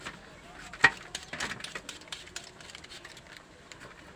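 Raw green mangoes being cut and handled over a steel plate: one sharp click about a second in, with a few lighter clicks and taps.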